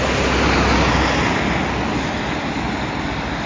Sound effects > Vehicles
Car-passing-18
car, drive, engine, hervanta, outdoor, road, tampere